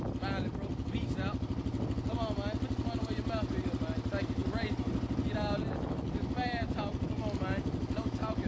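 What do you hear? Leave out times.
Dirt bike engine idling steadily, with voices talking over it.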